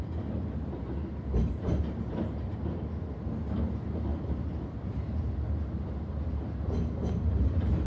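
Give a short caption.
Cabin noise of an Alstom Citadis X05 light rail tram under way, heard from inside: a steady low rumble of wheels on rail with a few sharp knocks.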